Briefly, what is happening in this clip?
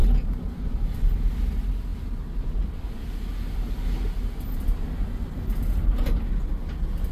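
Road and engine noise inside a moving vehicle's cab: a loud, steady low rumble with a few light clicks.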